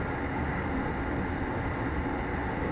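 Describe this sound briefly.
Running noise of a Meitetsu 1000 series motor car, Mo 1066, heard from inside the car as it travels at a steady speed: wheels on the rails and the traction motors running without a clear rise or fall in pitch.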